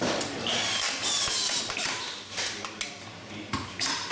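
Power screwdriver giving short whirs that fall away, among sharp clicks and knocks of tools and chair parts being handled.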